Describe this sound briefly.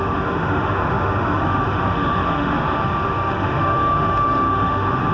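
Helicopter flying at a distance: a steady drone with a thin, steady high whine over it.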